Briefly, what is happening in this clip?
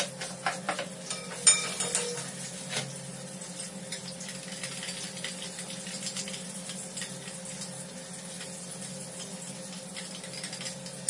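Steel spoon clinking and scraping against a pan and small steel bowls during stovetop cooking.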